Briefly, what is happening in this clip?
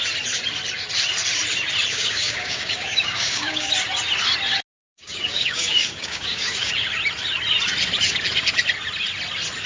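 A mixed roost of cormorants and egrets (herons) calling together in a dense, continuous chatter of many overlapping squawks and chirps.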